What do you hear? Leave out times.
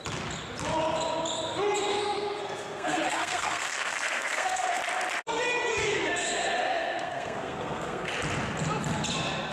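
Indoor basketball game on a wooden court: the ball bouncing and players' and bystanders' voices calling out, echoing in the large hall.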